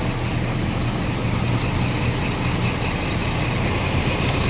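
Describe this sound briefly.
Scania R420 truck's straight-six diesel engine idling steadily, heard from inside the cab.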